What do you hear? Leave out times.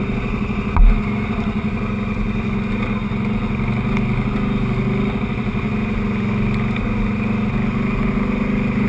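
Quad (ATV) engine running at a fairly steady pitch as the quad rides over rough dirt and grass.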